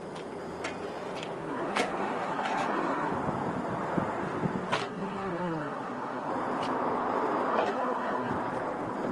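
Road traffic passing, the noise swelling twice as vehicles go by, with a few sharp clicks on top.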